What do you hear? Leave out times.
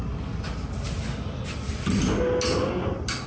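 Hotel bathroom door being pushed open as someone walks in.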